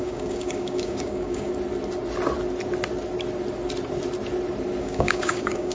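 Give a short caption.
Hands squeezing and kneading soaked gym chalk paste in water: wet squelches and drips, with a few sharper splats. A steady hum from a washing machine runs underneath.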